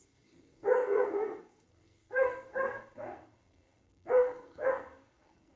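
A dog barking faintly in short bursts, about seven or eight barks in four groups of one to three.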